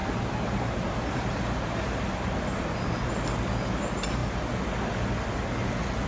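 Steady outdoor wind noise with rustling. A few faint, short high chirps come a little past the middle.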